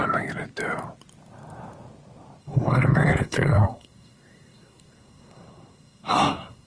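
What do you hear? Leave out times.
A man's voice close to the microphone: four short bursts of sighs, breaths and whispered words.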